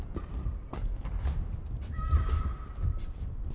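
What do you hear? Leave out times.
Badminton doubles rally.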